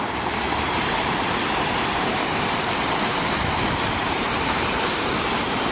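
Ornamental fountain jet shooting water up and splashing back into a pond: a steady rush of falling water.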